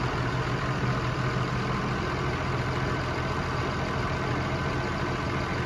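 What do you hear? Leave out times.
Case IH Puma 165 tractor's six-cylinder diesel idling steadily just after being started.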